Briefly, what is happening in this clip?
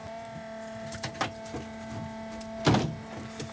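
Steady hum with scattered clicks and knocks from gear and feet on a fishing boat's deck.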